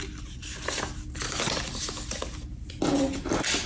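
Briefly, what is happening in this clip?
Paper prop-money banknotes rustling and crinkling as they are counted and slid into a cash envelope in a ring binder. There are a few sharper crackles.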